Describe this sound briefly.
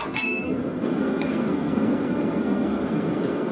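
Hand hammer striking a red-hot steel bar on an anvil, bending it into a hook's curve, in quick runs of blows separated by pauses, the anvil ringing with a high tone. A steady low rush runs underneath.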